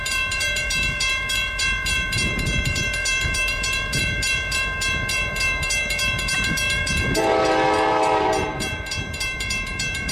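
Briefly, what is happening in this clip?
CSX EMD SD70M diesel locomotive sounding its horn for a grade crossing: two long blasts.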